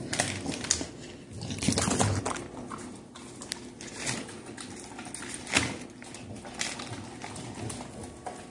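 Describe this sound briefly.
A dog eating chopped meat off a kitchen floor.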